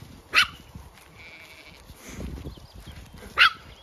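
Two short, sharp animal calls about three seconds apart, from the sheep and dogs on the track.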